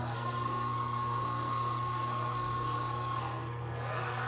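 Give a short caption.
Nachi SH200 industrial palletizing robot running through its motions, its servo drives whining as the axes move.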